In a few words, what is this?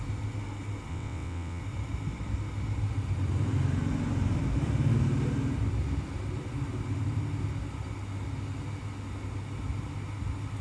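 rumble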